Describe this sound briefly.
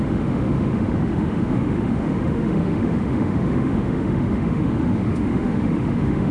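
Cabin noise of an Airbus A319-132 in flight, heard from a window seat beside the wing: its IAE V2500 turbofan engine and the airflow past the fuselage make a deep, even rumble that holds steady throughout.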